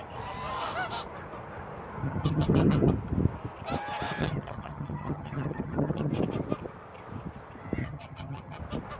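Domestic geese honking several times, with a louder low rumble about two and a half seconds in.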